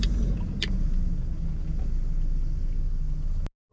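A van's engine and road rumble heard from inside the cab while driving and accelerating, a steady deep drone with a couple of faint clicks. It cuts off suddenly near the end.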